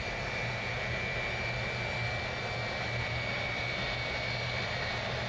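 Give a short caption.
Jet engines of a Boeing 757-200 taxiing in: a steady rumble with a high whine, growing slowly louder as the aircraft approaches.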